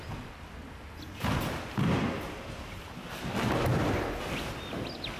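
Dull thuds of a body landing on a padded training mat during aikido throws and breakfalls. There is one right at the start, a double thud about one and a half seconds in, and a longer one about three and a half seconds in.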